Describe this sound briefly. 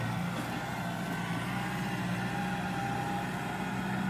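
Kubota M6040 tractor's four-cylinder diesel engine running under load while pushing soil and brush with its front blade.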